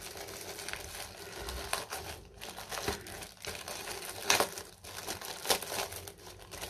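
Packaging being unwrapped and handled by hand: irregular crinkling and crackling, with a few sharper crackles about halfway through.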